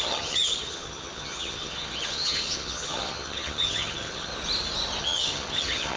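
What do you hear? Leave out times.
Several brown-eared bulbuls giving alarm calls.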